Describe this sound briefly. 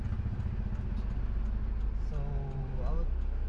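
Steady low road and engine rumble from a moving vehicle in city traffic.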